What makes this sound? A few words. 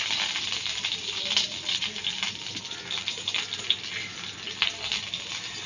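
frying oil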